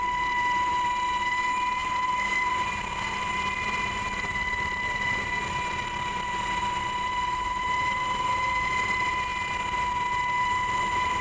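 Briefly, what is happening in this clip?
Helicopter heard from inside the cabin: steady turbine and gearbox whine with rotor noise.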